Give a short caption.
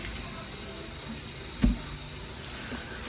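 Kitchen faucet running into a stainless steel sink while a soapy sponge is scrubbed under the stream, with swishing splashes now and then. A few knocks of dishware.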